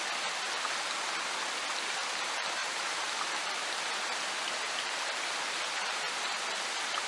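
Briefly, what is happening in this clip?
Light rain falling steadily in a forest: an even hiss of many small drops that does not let up or change.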